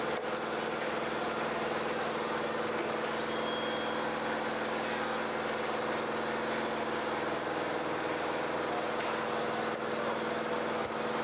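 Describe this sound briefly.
Irregular sharp knocks of a large knife striking a wooden chopping block as giant trevally fillet is cut into chunks, over a steady motor hum with a constant drone.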